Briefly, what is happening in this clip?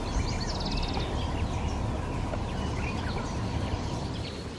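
Birds chirping and calling over a steady rushing background.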